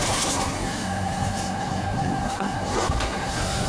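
Plastic containers being handled on a table: a few light clicks and a soft knock about three seconds in, over a steady background hiss with a faint high hum.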